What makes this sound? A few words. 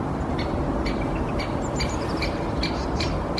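woodpecker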